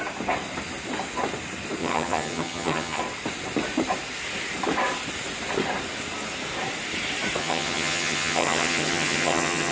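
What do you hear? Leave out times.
Ex-LMS Hughes 'Crab' 2-6-0 steam locomotive moving slowly, heard close up from the train.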